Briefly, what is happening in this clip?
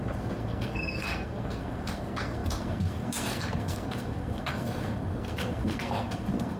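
Dog's claws clicking and tapping on a hardwood floor as a pit bull puppy walks and shuffles about, in irregular quiet ticks.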